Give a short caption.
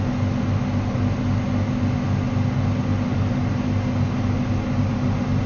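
Steady low mechanical hum under a faint even hiss, like a fan or appliance running.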